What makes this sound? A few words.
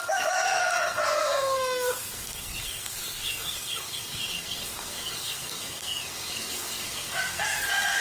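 rooster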